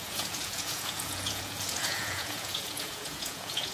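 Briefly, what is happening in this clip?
Masala-coated squid pieces deep-frying in hot oil in a kadai.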